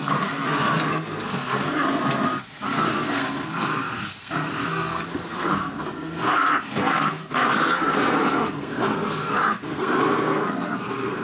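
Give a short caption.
A litter of five-week-old bandog puppies crying and growling all together, a continuous busy tangle of many short overlapping puppy voices.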